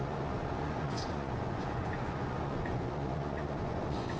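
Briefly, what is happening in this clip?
Steady road and wind noise inside the cabin of a Tesla Model Y at highway speed, mostly a low rumble, while the car eases off from about 86 to 76 mph.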